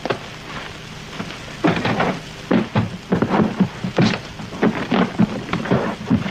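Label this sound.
thuds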